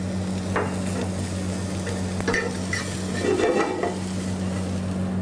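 Julienned onion and red and green bell pepper sizzling in a frying pan, with a metal utensil stirring and scraping the vegetables against the pan in scattered short strokes and clinks.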